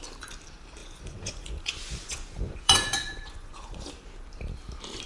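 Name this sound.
spoon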